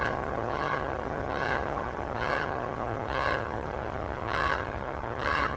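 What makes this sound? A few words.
raven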